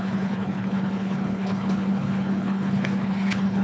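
A steady low background hum, with a few faint light ticks in the second half as a plastic embossing folder with cardstock inside is handled.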